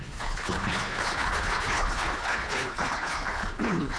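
Audience applauding, many hands clapping in a steady patter that eases off near the end.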